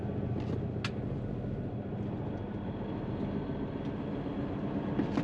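Hino tractor unit's diesel engine and road noise heard inside the truck cab, a steady low drone. A sharp click about half a second in and a louder one near the end.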